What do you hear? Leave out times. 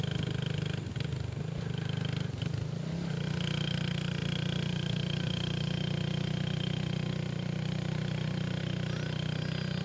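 Small motorcycle engines running steadily on the move, with a steady low hum.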